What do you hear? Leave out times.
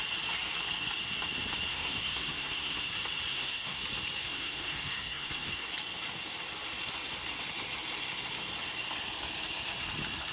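Tractor-driven band saw running steadily and sawing a log lengthwise, with a constant high blade whine over the tractor engine's steady running.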